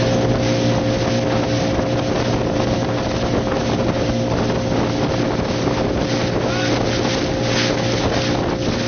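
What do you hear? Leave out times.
Outboard motor on a small aluminium boat running steadily at cruising speed, with water rushing and spraying past the hull and wind buffeting the microphone.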